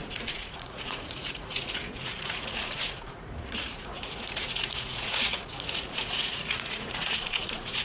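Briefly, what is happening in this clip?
Small plastic bags of diamond-painting drills crinkling faintly as they are handled and shuffled by hand, in a run of soft, scattered crackles.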